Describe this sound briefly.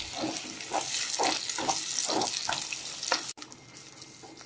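Hot oil sizzling in a clay pot as wet ground masala paste goes in over frying shallots and tomatoes and is stirred through.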